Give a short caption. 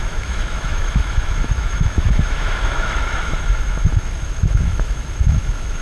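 Wind buffeting an action camera's microphone in low, irregular thumps, over a faint wash of surf.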